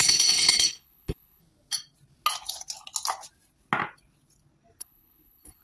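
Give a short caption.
A metal spoon scraping and clinking against a small glass jar of mustard.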